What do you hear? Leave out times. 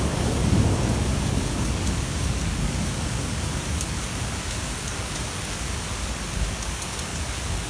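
Heavy rain falling steadily in a thunderstorm.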